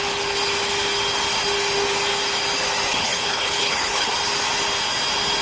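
Trim-router spindle of a benchtop CNC router running steadily with a constant whine. The bit spins clear of the wood on a first pass above the pocket rather than cutting.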